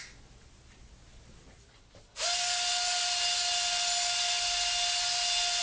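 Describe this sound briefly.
Cordless drill spinning an ice auger through a right-angle gearhead salvaged from an angle grinder, running with a steady high whine.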